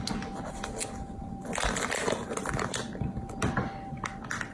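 Clear plastic bag of peeled black garlic crinkling as it is opened and handled: irregular crackles, bunched about two seconds in and again near the end.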